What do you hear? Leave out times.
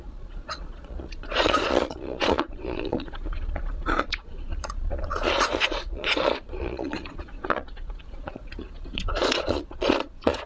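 Close-miked eating sounds: a spoon scraping scallop shells, and chewing of scallop with glass noodles, coming in several bursts of short, wet clicks.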